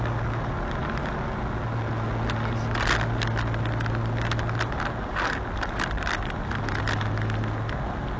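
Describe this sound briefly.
Engine and road noise heard from aboard a moving car, loud throughout, with a low drone that comes and goes and scattered sharp clicks.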